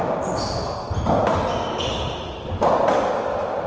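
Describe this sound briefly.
A racketball rally in a squash court: the hollow rubber ball is struck by strung rackets and smacks off the walls and floor, about ten sharp hits that echo in the court. Short high squeaks from the players' shoes on the wooden floor come in between.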